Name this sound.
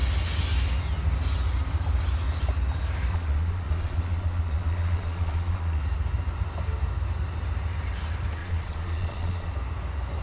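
passenger train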